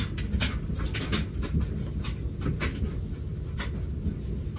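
Clothes rustling and a plastic laundry basket clicking and knocking as laundry is pulled out and pushed into a washing machine: many short scratchy rustles over a steady low hum.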